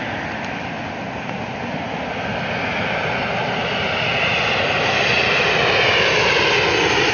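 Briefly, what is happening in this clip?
Jet engines of Boeing 737 airliners (CFM56-7B turbofans) on final approach, passing low overhead with a loud, steady rush whose tone sweeps down and back up as the jet goes over.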